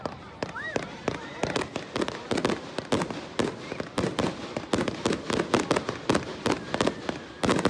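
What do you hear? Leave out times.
Fireworks display.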